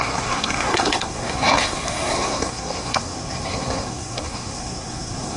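Steady high-pitched insect drone from the swamp-side vegetation, with a quick cluster of three sharp clicks about a second in, a short rustle just after, and one more click around three seconds in.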